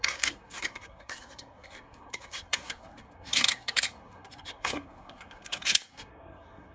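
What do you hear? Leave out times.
Screwdriver and snap ring scraping and clicking against metal as the snap ring is worked into its groove inside a 4L60E transmission case.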